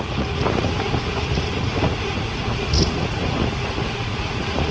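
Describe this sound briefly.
Steady rush of wind over a bike-mounted camera's microphone at about 45 km/h, with road-bike tyre noise on the tarmac.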